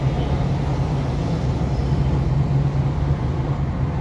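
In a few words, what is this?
car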